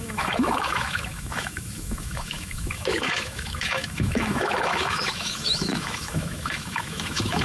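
Kayak being paddled along a creek: irregular splashes and swishes of the paddle blades in the water, with small knocks. The sound cuts off abruptly near the end.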